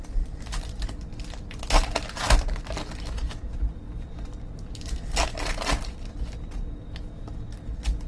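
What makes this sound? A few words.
card pack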